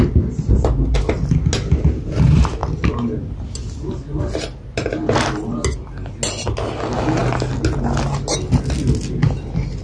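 Metal utensil scraping and clinking against a metal baking tray as a soft glazed cake is cut and a piece lifted out: scattered light clicks and short scrapes.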